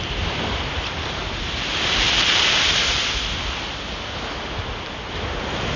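Rough sea surging and breaking against a seawall, with wind buffeting the microphone. A louder hissing rush swells up about halfway through and dies away.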